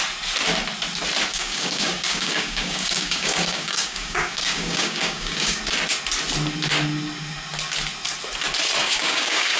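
Transfer tape being peeled off vinyl sticker lettering on a car's painted fender, the paper crackling and ticking as it comes away. Near the end the peeled tape is crumpled up by hand, a louder, denser rustling.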